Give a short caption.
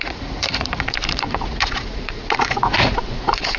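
Scattered clicks and knocks from someone moving about and handling things.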